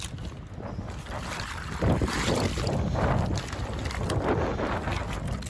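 Wind buffeting the microphone, with shallow seawater sloshing as a net bag of mussels is pulled about and handled; it grows louder about one and a half seconds in.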